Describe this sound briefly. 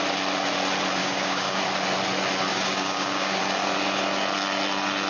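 MD 500-series light helicopter running on the ground, its turboshaft engine and spinning main rotor making a loud, steady hum that does not change in pitch.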